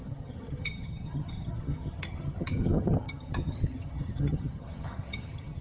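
Spoon and fork clinking and scraping on ceramic plates while eating, a scatter of short sharp clinks. A louder, low, muffled bump comes about two and a half seconds in.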